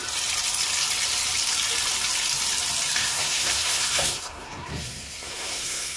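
Water gushing from a bathtub spout. About four seconds in, the tub spout diverter is pulled up: the gush from the spout drops off and a quieter run of water carries on.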